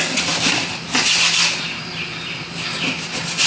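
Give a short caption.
Kitchen knife cutting meat on a plastic cutting board: irregular knocks and taps as the blade strikes the board, over a steady low hum.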